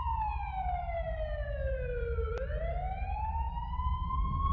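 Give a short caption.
Siren wailing in a slow rise, fall and rise again over a low rumble, ending in a short loud burst of noise that cuts off abruptly.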